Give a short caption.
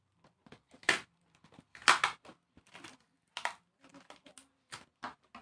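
Packing tape being ripped off a taped cardboard parcel in a run of short tearing strips, with crinkling of the tape and box wrapping.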